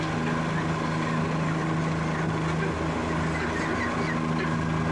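Steady mechanical hum of a running motor, like an engine idling, holding an even level throughout.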